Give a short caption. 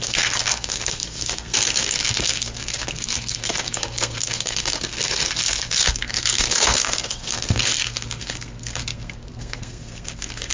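Foil wrappers of trading-card packs crinkling and tearing as they are ripped open and handled by hand, in irregular bursts of crackle.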